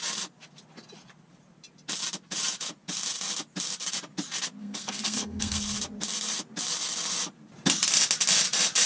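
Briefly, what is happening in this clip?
Electric arc welding on steel tubing.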